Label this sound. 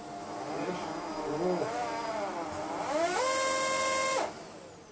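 vacuum cleaner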